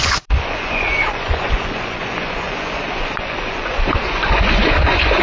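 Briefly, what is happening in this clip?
Water splashing and churning at the edge of a pond among ducklings, with two short high peeps.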